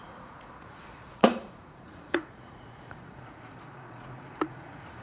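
Scattered sharp knocks and clicks of hand tools against metal at a workbench, a handful in all, the loudest about a second in. Near the end a low, steady hum with overtones sets in.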